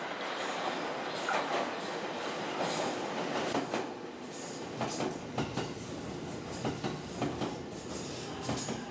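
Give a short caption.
JR Central electric commuter trains pulling into a station, wheels clattering over the rails.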